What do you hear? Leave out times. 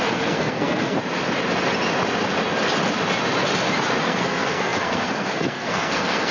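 Freight train of boxcars and covered hopper cars rolling past close by: a steady rumble and clatter of steel wheels on the rails, with wheel clicks through it.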